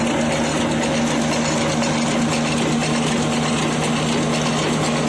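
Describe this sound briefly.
Old Ruston Hornsby-type stationary diesel engine running steadily at an even speed, a continuous rapid mechanical beat with a steady hum.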